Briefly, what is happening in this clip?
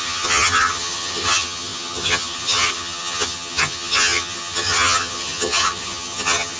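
Minced meat and tofu sizzling in a frying pan while a spatula stirs them, knocking and scraping against the pan in quick strokes.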